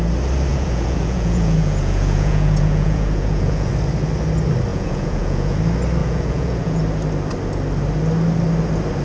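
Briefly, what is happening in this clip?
Jeep engine and tyres driving over a sandy dirt track.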